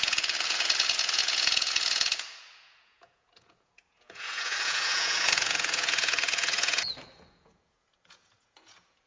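Power impact wrench hammering trailer wheel lug nuts tight to a set torque, in two long rapid runs about two seconds apart. A few light clicks follow near the end.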